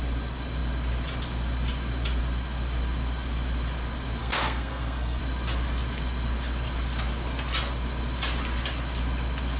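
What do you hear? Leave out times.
A steady low hum throughout.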